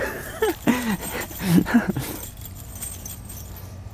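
A West Highland White Terrier giving several short whining cries that rise and fall in pitch, for about two seconds, then stopping.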